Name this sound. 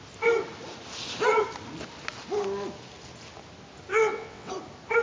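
dog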